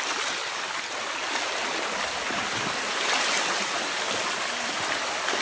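Fast, muddy river water rushing through rapids: a steady, even rush of churning water.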